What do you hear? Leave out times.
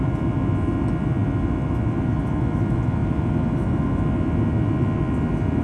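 Cabin noise of a Boeing 737-800 in the climb: a steady roar from its CFM56-7B turbofan engines and the rushing air, with several steady whining tones from the engine fans over it. A few faint ticks come through here and there.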